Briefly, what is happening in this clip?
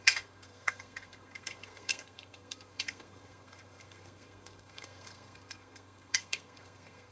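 Hard plastic pieces of a toy eyeball capsule clicking and tapping against each other as they are handled and pressed together: scattered sharp clicks at irregular intervals, some in quick pairs.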